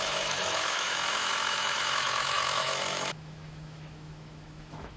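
Cordless power drill running under load, driving a fastener into a wooden pallet, cutting off abruptly a little over three seconds in; a faint low steady hum follows.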